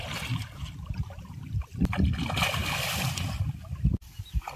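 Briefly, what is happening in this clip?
A hooked fish thrashing at the water's surface as it is played on a rod, splashing in several separate bursts, over a steady low rumble.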